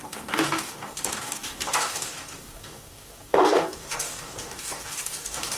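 Willow rods scraping, creaking and rustling as they are worked into a wicker basket, with small clicks of a metal awl against the weave. Several short scrapes, a brief lull, a louder scrape about three seconds in, then steady rustling of the long rods.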